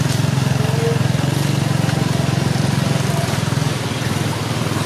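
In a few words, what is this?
engine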